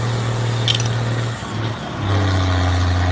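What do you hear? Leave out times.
Small electric drive motor of a homemade wired toy backhoe loader running with a steady low hum, its pitch dipping and recovering.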